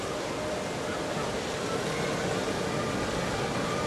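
Steady outdoor theme-park ambience: a continuous rushing rumble with faint distant voices mixed in.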